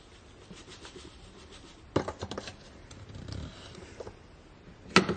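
Ground coffee pouring from a bag into an espresso portafilter with faint rustling and scraping, then sharp metal knocks as the portafilter is handled about two and a half seconds in. Near the end come the loudest clanks, as the portafilter is locked into the Breville espresso machine's group head.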